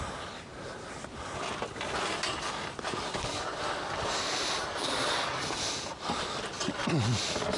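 Metal polytunnel hoop frame being dragged over the ground, with a steady scrape and scattered knocks, and a man breathing hard from the effort. A short sound falling in pitch, the loudest moment, comes about six and a half seconds in.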